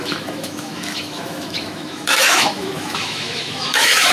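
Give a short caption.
Metal spoon scraping against a pan, three short scrapes with a sharp start each and a single click between the first two.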